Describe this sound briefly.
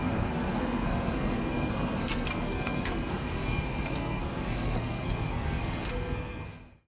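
Steady flight-deck noise of a Boeing 737-700 taxiing in with its jet engines at idle: an even rush with two faint, steady high whines.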